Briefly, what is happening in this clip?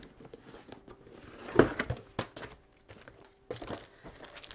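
A CPU cooler's packaging being handled and unpacked by hand: crinkling and rustling.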